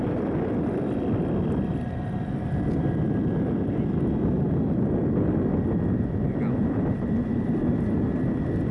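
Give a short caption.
Wind buffeting the microphone, a loud rumbling noise that swells and dips, with a faint steady high tone underneath.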